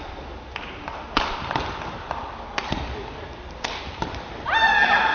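Badminton rally: rackets strike the shuttlecock in several sharp hits about a second apart. About four and a half seconds in, after the rally ends, comes a high, bending squeal with several pitches.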